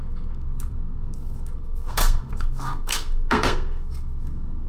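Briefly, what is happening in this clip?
Hands opening a trading-card box and handling its cardboard packaging and contents: scattered rustles, taps and clicks.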